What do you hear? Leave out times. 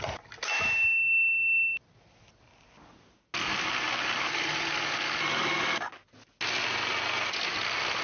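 Knocks and thumps of workshop handling.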